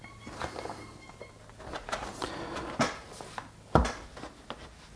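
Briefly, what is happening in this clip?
A plastic embroidery hoop being pressed together over fabric and stabilizer: soft rustling and handling, with a few sharp knocks of the plastic rings.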